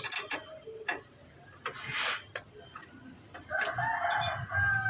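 A rooster crowing once, a long call beginning about four seconds in. Before it come a few sharp clicks and a short hiss.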